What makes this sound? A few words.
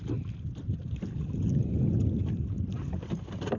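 wind and water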